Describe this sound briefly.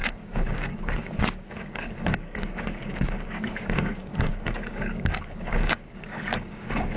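Water rushing and splashing along a kiteboard as it skims over choppy sea, heard from a camera mounted on the board's deck, with many sharp slaps and taps of chop and spray and wind buffeting the microphone.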